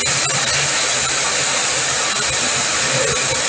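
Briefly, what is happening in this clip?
Underslung EOT crane's electric hoist running steadily under remote control: an even mechanical hum and hiss with a thin high whine.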